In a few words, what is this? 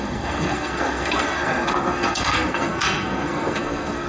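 trimming chute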